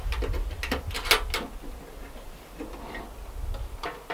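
Metal Craftsman toolbox being opened: sharp clicks and clacks as the latch is undone and the lid lifted, a cluster of them in the first second and a half, then fainter handling clicks near the end.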